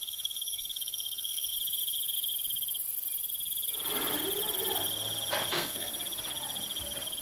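Crickets chirping in a steady, fast high trill, faint, with a light click about five and a half seconds in.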